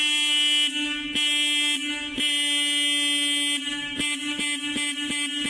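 Motorcycle electric disc horn, wired straight to a battery and sounded by holding a supply wire to its terminal by hand, blaring one steady note. This is its sixth tone setting, with washers and a plate refitted under the cover to change its sound. The note starts suddenly and cuts out briefly several times, more often in the second half.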